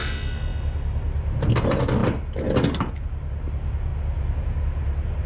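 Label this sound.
chain binder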